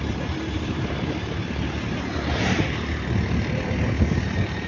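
Wind rushing and buffeting the microphone over the running engine and road noise of a motorcycle riding along a highway, with a brief hiss a little past halfway.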